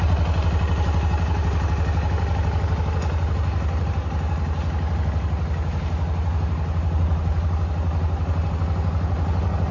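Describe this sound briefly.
Yamaha SR400's single-cylinder air-cooled four-stroke engine idling steadily on its stock exhaust.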